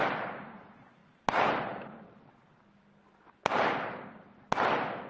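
Four gunshots at uneven intervals of one to two seconds, each with a sharp crack and a long echo fading over about a second.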